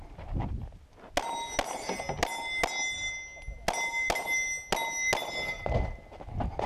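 Eight pistol shots in two quick strings of four, each followed by the ring of a steel target plate being hit.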